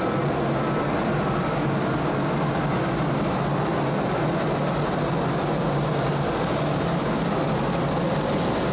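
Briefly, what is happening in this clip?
Airbus A320-214's CFM56 turbofan engines running at taxi power as the airliner taxis: a steady rumble with faint whining tones that drift slightly in pitch.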